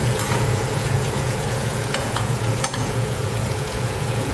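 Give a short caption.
Green beans and squash sizzling in a frying pan as they are stirred, with a utensil clicking against the pan a few times. A steady low hum runs underneath.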